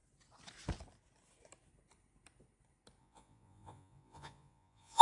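Comic book being handled and its pages turned: a short paper rustle about a second in, then faint ticks and handling noises. Just before the end a loud chime of several steady ringing tones starts abruptly.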